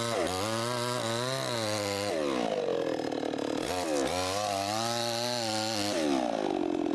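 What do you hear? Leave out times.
Stihl two-stroke chainsaw at full throttle cutting into a coconut palm trunk, its engine pitch wavering under the load.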